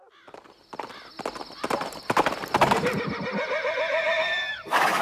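Horse hoofbeats coming in and quickening, then a horse neighing for about two seconds, ending in a short burst of noise that cuts off suddenly.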